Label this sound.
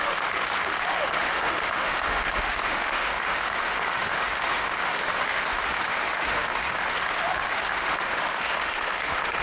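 audience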